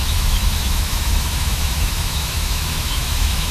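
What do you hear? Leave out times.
Outdoor ambience: a low rumble with a few faint high chirps, likely distant birds.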